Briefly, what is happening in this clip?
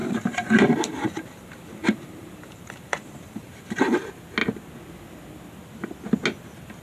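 Light, rapid scratchy rubbing, as when flux is scrubbed off a circuit board with alcohol. After an abrupt change in background, scattered clicks and knocks of a plastic power-meter case being handled.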